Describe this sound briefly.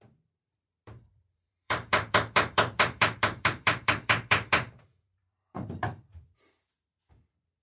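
Small hammer peening rivets on the lapped planking of a wooden dory.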